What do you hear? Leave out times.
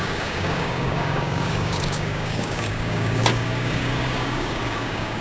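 A 2017 Toyota Tacoma TRD Off-Road pickup's engine working as it drives through soft sand, its pitch rising and falling with the throttle.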